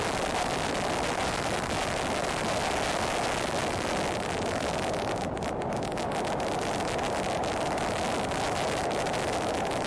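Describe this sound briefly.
Honda Deauville NT650V motorcycle riding at speed, heard from an onboard camera: a steady, loud rush of wind and road noise over the microphone with the ride's drone underneath.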